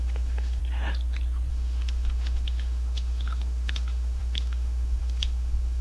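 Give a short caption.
A person chewing food close to a microphone: scattered small wet mouth clicks and soft crunches over a steady low hum.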